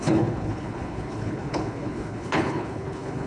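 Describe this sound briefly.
Knocks and rattles of an air conditioner's condenser coil and sheet-metal side panel being handled and shifted by hand: a few separate knocks.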